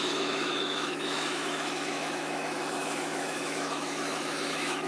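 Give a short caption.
Radio-controlled model tank driving over loose dirt: its electric drive motors and gearboxes whine steadily under a grinding, rasping noise from the running gear and tracks.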